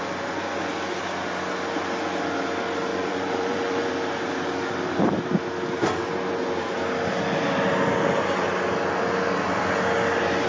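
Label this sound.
loader engine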